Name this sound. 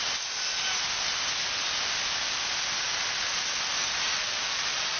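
angle grinder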